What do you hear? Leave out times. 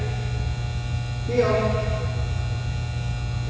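Steady low electrical hum.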